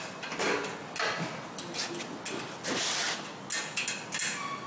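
Light, irregular metal clicks and scrapes of a long screw being pushed through two steel display-frame legs and a nut being fitted onto it by hand.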